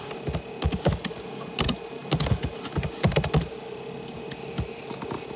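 Typing on a computer keyboard: a quick, irregular run of key clicks for the first three and a half seconds or so, then a few scattered keystrokes.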